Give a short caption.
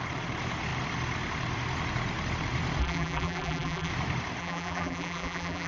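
Small vintage grey Ferguson tractor engine running steadily while pulling a mounted plough through stubble.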